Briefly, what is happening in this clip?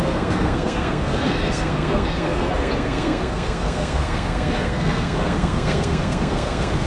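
Busy downtown street ambience: a steady rumble of traffic and buses with passers-by talking indistinctly.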